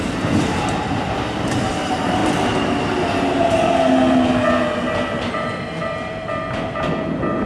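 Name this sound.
train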